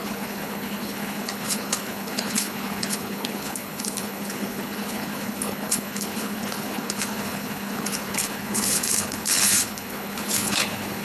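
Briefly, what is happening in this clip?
Light handling noises, small clicks and rustles, as clear photoresist dry film is laid and pressed onto a small copper-clad board by hand, over a steady low hum.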